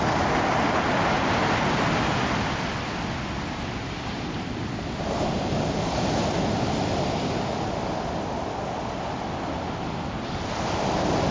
on the beach, Sound of the waves, Wind
Zoom H2N MS+ XY